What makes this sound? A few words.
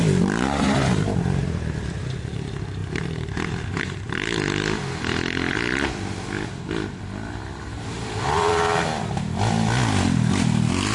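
motorcycle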